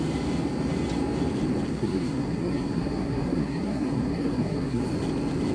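Diesel-fired torpedo heater running with a steady, even noise.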